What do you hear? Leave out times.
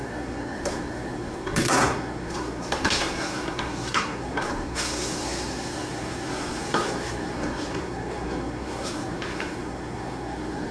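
A paper envelope being handled and cut open with scissors.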